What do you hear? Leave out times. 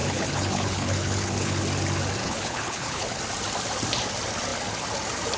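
Water cascading down the face of a stone-clad wall fountain and splashing into its trough, a steady rushing trickle.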